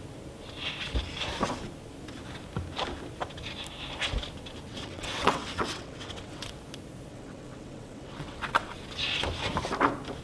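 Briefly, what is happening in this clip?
Paper pages of an old book being turned by hand: several dry rustles and flicks of paper with small clicks from handling.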